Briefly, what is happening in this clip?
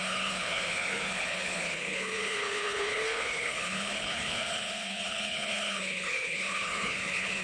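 An FPV quadcopter's iFlight 2207 2450kv brushless motors whining, recorded on board.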